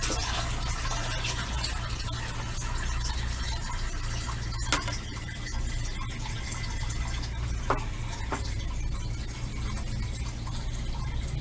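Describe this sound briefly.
Water poured slowly from a plastic 5-gallon bucket into an aquarium, a steady splashing stream into the tank water as it is refilled during a water change.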